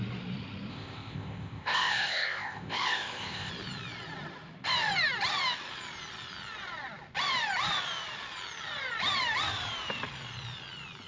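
Corded electric drill boring into a hardwood block, running steadily with repeated short falling whines as the bit cuts. It grows quieter near the end and stops abruptly.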